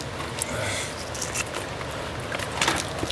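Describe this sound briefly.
Small wet handling noises as the skin is pulled off a dab by hand on a cutting board.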